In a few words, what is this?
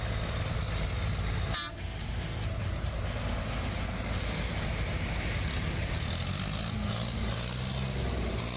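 tractor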